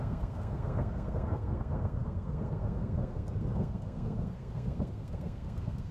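Long rolling thunder from a nearby thunderstorm, a deep rumble that holds throughout, with rain falling.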